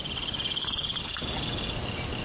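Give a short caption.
Crickets chirping in a steady run of repeated pulsed trills.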